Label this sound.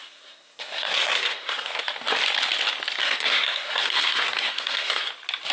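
packing material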